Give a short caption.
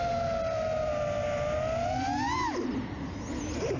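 FPV quadcopter's brushless motors (Karearea 2306 2850kv spinning Gemfan F4s props) whining in flight, the pitch following the throttle.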